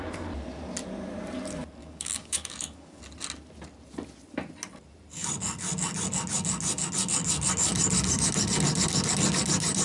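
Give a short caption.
A hand file scraping over a small rusty steel pepper-grinder part, after a few scattered scrapes and clicks.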